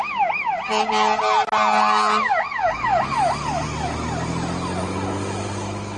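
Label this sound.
fire engine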